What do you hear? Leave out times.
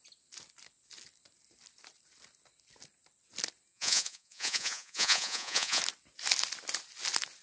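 Footsteps on dry ground.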